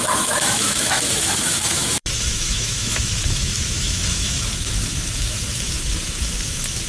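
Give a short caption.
Pot of broth with pork and vegetables simmering over a fire: a steady sizzling hiss.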